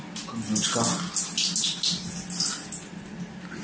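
Water splashing and dripping into a bathtub as the wet media basket of an Aquael Unimax 250 canister filter is lifted out of the canister, in short irregular splashes over a steady low hum.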